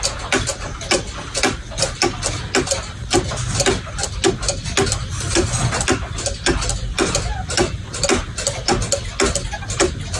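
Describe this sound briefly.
An antique cuckoo clock ticking steadily, the escapement of its brass movement beating evenly while the clock runs on test.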